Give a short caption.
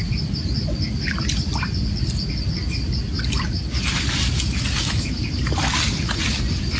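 Shallow stream water trickling and sloshing as someone wades and works among the sticks of a stick-fence fish trap, with scattered small splashes and clicks.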